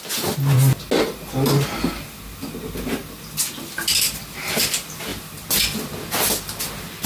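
Handling noise from tools and metal parts: irregular clicks and light metallic clinks, with two sharper knocks about a second and one and a half seconds in.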